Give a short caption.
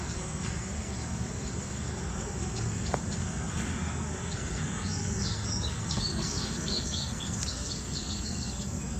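Summer evening farm ambience: a steady chorus of insects.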